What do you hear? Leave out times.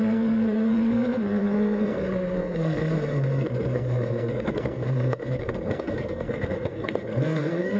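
Rally car engine heard from inside the cockpit, loud throughout.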